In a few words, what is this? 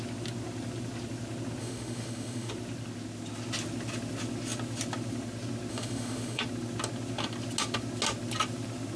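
handling clicks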